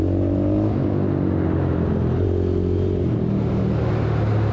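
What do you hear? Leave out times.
YCF SM F160 pit bike's single-cylinder four-stroke engine, heard up close, revving hard and dropping back over and over.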